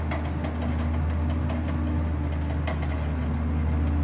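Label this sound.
forestry machine engine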